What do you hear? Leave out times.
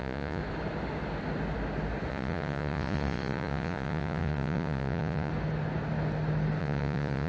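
Hamburg S-Bahn class 490 electric multiple unit approaching and passing, growing steadily louder as it nears.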